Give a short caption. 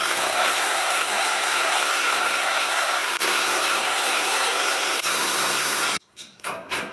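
Electric drill boring holes into a concrete ceiling for wall plugs.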